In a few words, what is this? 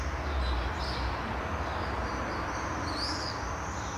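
birds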